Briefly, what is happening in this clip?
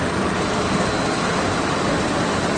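Snack pellet production line machinery running in a factory: a steady, even mechanical noise with a faint high whine held throughout.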